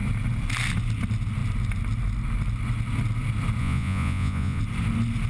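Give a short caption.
BMW 325i E36's 2.5-litre straight-six engine running hard under throttle while the car is drifted, heard muffled from a camera mounted outside the car.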